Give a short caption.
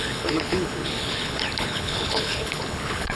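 Kayak moving on a slow river: paddle strokes in the water and a few sharp knocks.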